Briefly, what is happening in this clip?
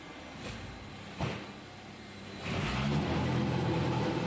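Concrete block-making machine working through its cycle.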